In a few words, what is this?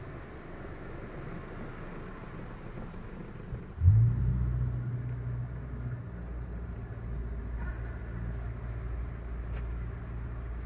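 boat engine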